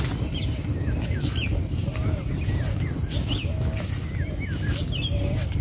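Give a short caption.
Field ambience with birds calling.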